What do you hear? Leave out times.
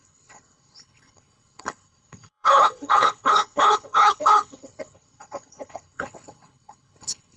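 Hybrid laying hens calling: the loud, drawn-out cackling and clucking of hens about to lay.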